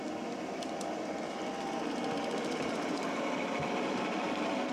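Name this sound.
model train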